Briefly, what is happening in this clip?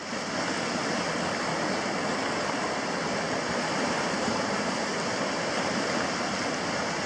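River rapids rushing steadily as whitewater pours over rocks.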